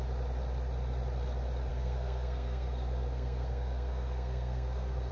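Truck-mounted borewell drilling rig's diesel engine running steadily under power, a loud, even low drone.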